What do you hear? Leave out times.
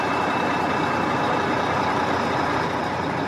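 Steady engine and road noise inside a moving tour bus, an even drone with a faint high whine running over it.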